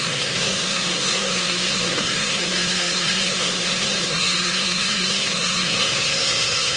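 Magic Bullet blender motor running steadily under load, its blade churning a thick mix of frozen fruit, greens and milk into a smoothie.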